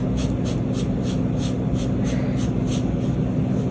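Paintbrush bristles brushing and scraping over a styrofoam plate while mixing dissolved Skittles colour, in quick, even, faint strokes about four a second that die away near the end. A low steady hum lies underneath.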